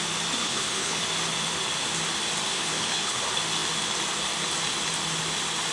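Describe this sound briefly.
Beef rendang simmering in a pot of coconut milk and spice paste, giving a steady, even hiss of cooking.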